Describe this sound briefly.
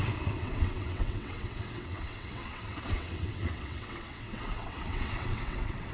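Wind rushing on the action camera's microphone and water rushing under a windsurf board sailing fast over choppy sea.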